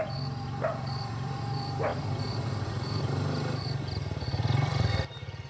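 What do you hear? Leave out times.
Motorcycle engine running steadily at a low idle.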